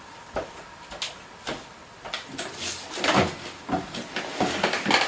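A person coming up to a desk and sitting down in an office chair: a few footsteps about half a second apart, then a cluster of knocks, scrapes and rustles as the chair is pulled out and sat in.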